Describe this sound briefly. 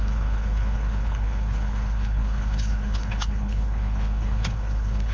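Steady low drone of a BMW X1 running, heard from the dashboard inside its cabin, with a few light clicks.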